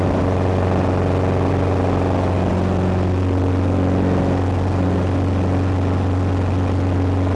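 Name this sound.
light aircraft engine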